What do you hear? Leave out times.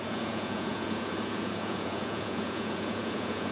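Metal lathe running steadily with its chuck spinning while a lathe tool takes cuts on the metal part.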